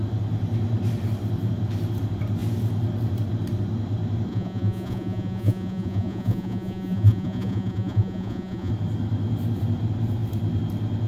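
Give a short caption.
A steady low hum throughout, with faint scattered clicks of a knife slicing shallots and tomatoes in the hand over a clay mortar.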